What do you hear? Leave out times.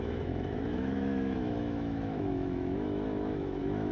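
KTM 300 two-stroke dirt bike engines on slow, technical trail riding. After a quiet moment.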